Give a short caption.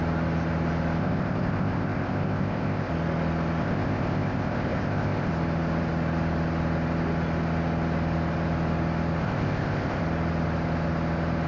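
Light touring aircraft's piston engine and propeller running steadily in cruise, heard from inside the cabin as an even drone at one unchanging pitch over a rush of air noise.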